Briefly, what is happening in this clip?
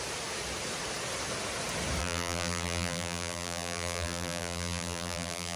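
Steady rushing hiss of background noise.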